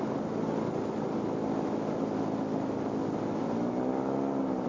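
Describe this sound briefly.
Rotax 582 two-stroke engine of an ultralight, heard first from on board on the landing approach, its pitch dipping and rising as the throttle changes.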